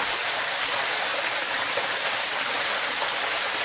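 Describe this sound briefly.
Steady rush of a stream flowing over rocks, an even hiss that does not change.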